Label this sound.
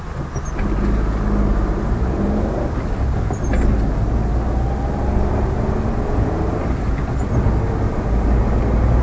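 car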